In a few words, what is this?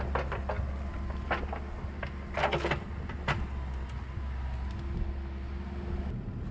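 engine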